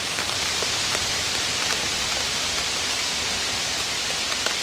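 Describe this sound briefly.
Steady rain falling in woodland, with single drops ticking close by.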